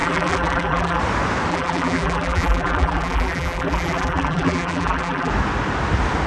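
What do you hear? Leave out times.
Steady city road traffic: a continuous hiss of passing vehicles with a low rumble underneath.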